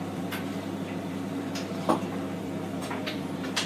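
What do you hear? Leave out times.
Hotpoint NSWM 843C inverter-motor washing machine tumbling a full load in its wash cycle: a steady low hum with water swishing. Half a dozen sharp clicks and knocks come as the load turns in the drum.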